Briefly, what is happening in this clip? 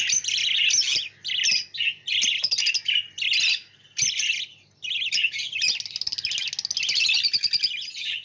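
Several budgerigars chirping and warbling in a rapid, high-pitched chatter, broken by short pauses.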